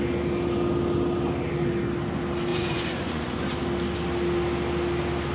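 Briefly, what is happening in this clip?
Steady machine drone of airport apron equipment running.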